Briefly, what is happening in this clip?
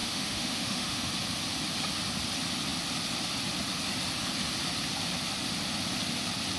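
Steady rush of a small waterfall pouring into a shallow river pool, with water moving around the legs.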